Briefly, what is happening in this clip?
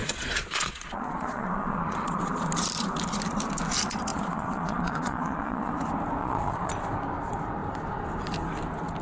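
Metal climbing gear clinking and rattling, with scrapes of hands on granite during a crack climb, over a steady background hum.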